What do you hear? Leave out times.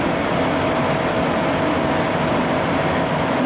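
Steady air-conditioning and equipment hum inside a Bombardier Innovia APM 100 light-rail car standing at a station with its doors open.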